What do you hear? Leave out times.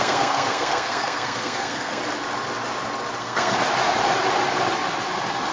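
Lionel postwar O-gauge toy trains running on three-rail track.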